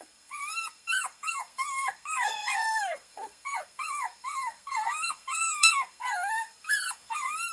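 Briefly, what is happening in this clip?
A 24-day-old Shiba Inu puppy squealing and whimpering in panic at being pinned under its littermates.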